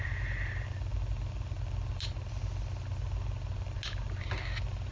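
Two sharp clicks about two seconds apart: teeth biting on the hard plastic of a fidget spinner, over a low steady hum.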